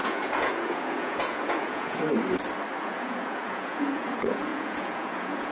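Cardboard packaging being handled and worked open by hand: scattered soft clicks and rustles, with one sharper tap about four seconds in.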